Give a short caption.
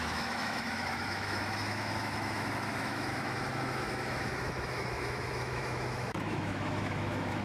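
Caterpillar 12G motor grader's diesel engine running steadily as the machine works a gravel road surface.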